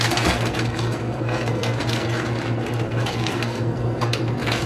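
Crinkling and crackling of a foil-lined Cheetos bag being pulled and peeled open by hand, many small crackles over a steady low hum.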